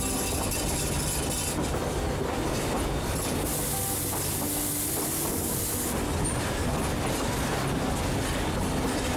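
Durango & Silverton narrow-gauge train rolling along the track, with a steady rumble, wheels clicking over the rail joints and some wheel squeal. A burst of high hiss stands out for about two seconds midway.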